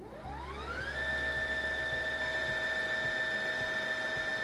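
Singer Confidence 7640 sewing machine's motor running in bobbin winding mode, winding thread onto the bobbin. Its whine rises over about the first second as the motor speeds up, then holds steady at full speed.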